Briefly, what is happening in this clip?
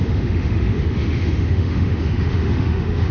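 Double-stack intermodal train's loaded well cars rolling past: a steady, unbroken rumble of steel wheels on rail.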